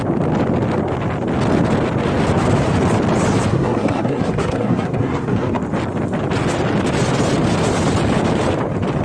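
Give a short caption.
Storm wind buffeting the microphone over rough sea breaking against a seawall.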